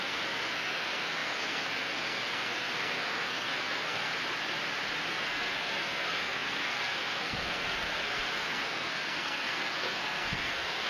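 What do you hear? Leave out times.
Steady rush of falling and bubbling water from aquarium filters and aeration, with a faint low hum.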